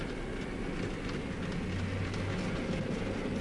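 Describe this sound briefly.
Model trains running on the layout track: wheels rattling over the rails with a steady motor hum.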